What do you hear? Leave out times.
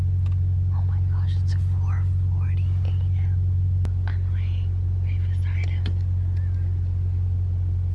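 Steady low hum of a car idling, heard from inside the cabin.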